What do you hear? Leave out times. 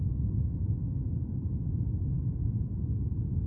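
Steady low rumble of a jet airliner cabin in flight: engine and airflow noise heard from a window seat over the wing, with a faint steady hum.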